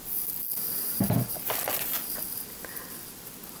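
Handling of a wooden-block rubber stamp, which is set down on a desk mat with a soft knock about a second in, followed by a few small clicks and light rustling.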